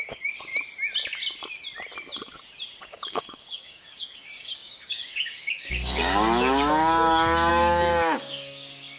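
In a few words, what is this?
cow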